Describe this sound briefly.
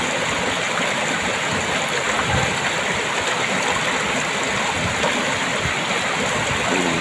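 Shallow stream water rushing over rocks in a steady, even flow, with continuous splashing and gurgling.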